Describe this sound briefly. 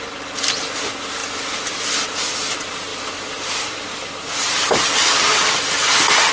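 Inside the cabin of a vehicle slowing to a stop.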